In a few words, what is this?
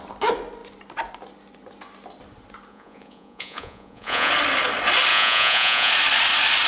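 water pump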